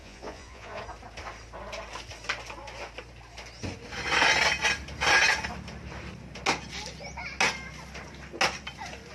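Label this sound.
hoe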